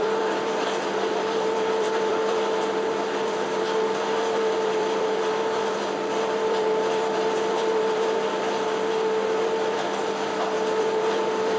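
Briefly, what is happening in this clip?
Steady machine hum: a constant drone with a few fixed tones over a hiss, unchanging throughout.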